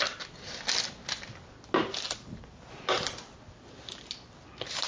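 Parchment paper crinkling and metal tongs tapping against a lined sheet pan as a slab of cooked pork belly is set down and arranged, in about five short rustles roughly a second apart.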